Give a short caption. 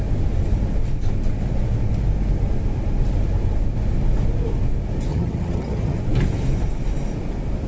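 Interior noise of a Scania N320 city bus under way.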